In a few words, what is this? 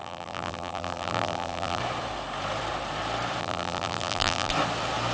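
van engine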